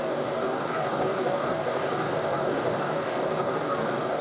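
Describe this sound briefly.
Machine tool running steadily while a drill bit bores into a broken-off exhaust manifold bolt in a Ford 460 big-block cast iron cylinder head, a constant droning hum with a faint metallic rattle.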